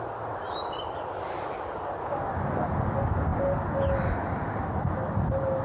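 Outdoor ambience: a steady low rumbling noise with irregular low thumps, and a few short high bird chirps about a second in and again near the fourth second.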